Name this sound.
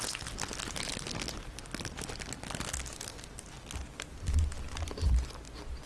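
paper wrapper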